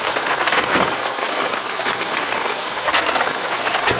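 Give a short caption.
Wind rushing over the microphone of a motorcycle at road speed, with the motorcycle's engine faintly under it, its note slowly rising in pitch.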